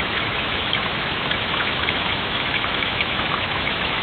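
Steady rush of a bush stream running over its bed, with faint scattered ticks.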